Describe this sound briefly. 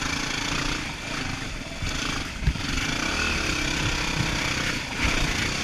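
Yamaha WR250R's 250 cc single-cylinder engine running as the bike is ridden along a rough dirt trail, its pitch rising and falling with the throttle. Sharp knocks and clatter come now and then as the bike goes over roots and rocks.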